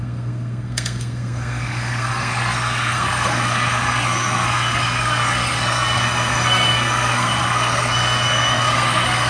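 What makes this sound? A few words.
heat gun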